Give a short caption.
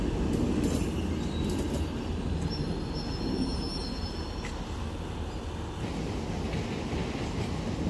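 Electric multiple-unit commuter train pulling out and passing close by, its wheels rumbling and clattering over the rails.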